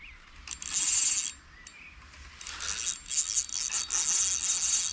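Fishing reel clicking in two spells while a hooked fish is played and pulls for the reeds.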